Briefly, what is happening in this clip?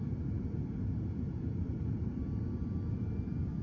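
Steady low rumble of engine and airflow noise inside the cabin of an Airbus A330-300 airliner in flight.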